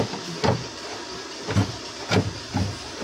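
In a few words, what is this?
hand tool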